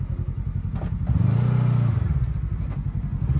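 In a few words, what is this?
UTV engine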